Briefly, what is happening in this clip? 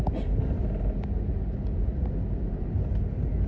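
Airbus A320 jet engines running, heard inside the cabin as a loud, steady low rumble.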